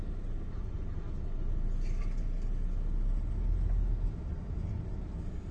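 Sleeper bus's engine and road noise rumbling steadily inside the passenger cabin while driving, getting a little louder about one and a half seconds in.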